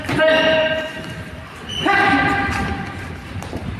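Two loud wordless shouts from a man, one near the start and one about two seconds in, each held and then fading over about a second, with echo from a large hall.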